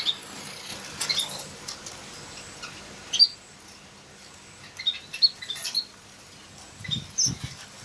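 Munias giving short, high chirps, singly or in quick clusters of two or three, every second or two.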